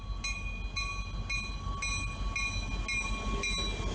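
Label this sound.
crossing bell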